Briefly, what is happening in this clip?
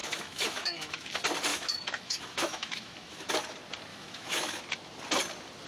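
Irregular rustling and knocking from a body-carried camera being jostled while walking, with hair and a jacket brushing against its microphone.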